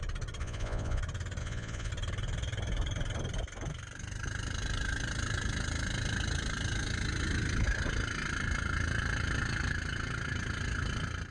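Pumpboat (motorised outrigger boat) engine running steadily; a high whine in its sound grows stronger about four and a half seconds in, and the sound stops abruptly near the end.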